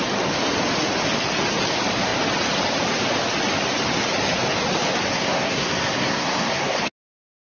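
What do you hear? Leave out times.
Muddy floodwater rushing down a street in a steady, loud torrent.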